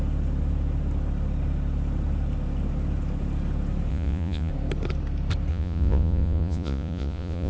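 Sherp amphibious ATV's diesel engine running steadily with a low drone among broken river ice. From about four and a half seconds in, a series of sharp knocks and clicks sounds as ice chunks strike the vehicle.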